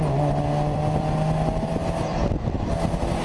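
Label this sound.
car engine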